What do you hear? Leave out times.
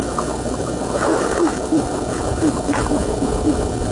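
Indistinct voices of people talking at a distance, in short scattered snatches, over a steady low hum.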